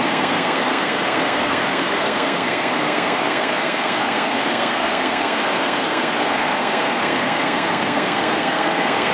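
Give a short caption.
Automatic car wash gantry spraying water over a car: a steady, even hiss of spray with a faint steady whine from the machine.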